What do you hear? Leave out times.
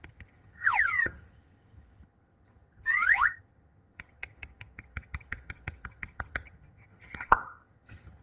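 Small plastic modelling-dough tubs handled and opened: runs of quick plastic clicks and taps.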